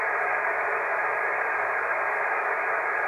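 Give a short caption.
Steady hiss of band noise from a Yaesu FT-450D HF transceiver's receiver, listening on an empty 20-metre channel with no station answering a CQ call. The static is thin and telephone-like, cut off above and below the voice range.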